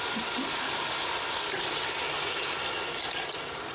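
Water poured from a cup into a stainless steel pot of chicken and masala: a steady splashing pour that eases off near the end. It is the cooking water going in for the pilau rice.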